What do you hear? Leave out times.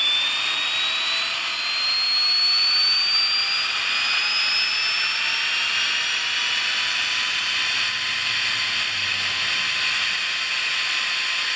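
A 48 V DC universal motor spinning up as a variac slowly raises its voltage.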